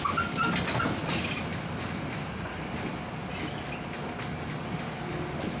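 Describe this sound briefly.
Inside a MAZ 105.065 articulated city bus under way: a steady low drone of engine, drivetrain and road noise. Scattered rattles and knocks from the body and fittings sound over it.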